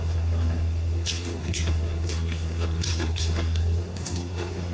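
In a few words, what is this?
eating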